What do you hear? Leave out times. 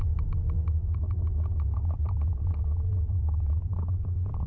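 Steady low rumble of a car's engine and tyres on the road, heard from inside the cabin while the car moves slowly in heavy highway traffic.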